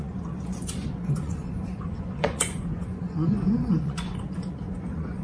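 Forks clicking against plates in short, sharp ticks, four times, over a steady low hum, with a brief closed-mouth "mm" about three and a half seconds in.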